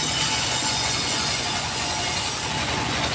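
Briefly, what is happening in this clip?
Engine-driven band sawmill running steadily while its blade rips lengthwise through a timber beam, a high hiss of the blade in the wood over the hum of the engine.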